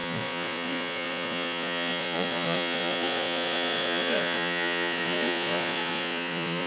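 iRobot Roomba robot vacuum running over carpet: a steady whir of its motor and brushes with a faint high whine.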